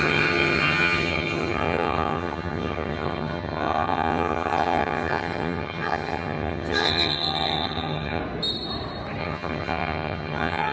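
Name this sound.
buzzer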